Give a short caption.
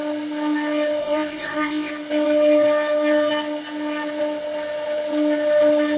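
CNC router spindle running with a steady high whine while its bit cuts into wooden frame rails, the pitch holding constant under a rough rasp of cutting.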